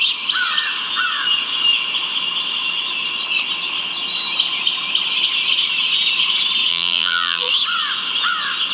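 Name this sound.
songbirds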